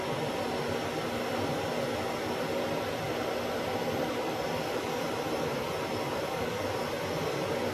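Steady rushing air noise of a running fan-type machine, with a faint hum.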